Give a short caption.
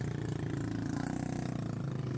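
Small motorcycle engines revving and labouring as the bikes, loaded with sacks of unhulled rice, are worked through deep mud, over a steady engine drone.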